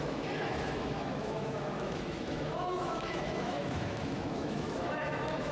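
Raised voices calling out, echoing in a large sports hall, over a steady murmur of people, with a few dull thuds.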